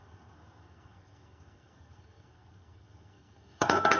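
Low steady background hum, then near the end a sharp, ringing clink as the small glass salt jar is set down.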